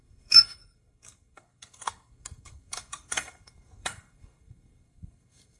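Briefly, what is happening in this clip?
Metal-on-metal clinks as a two-stroke trimmer cylinder and its mounting screws are handled.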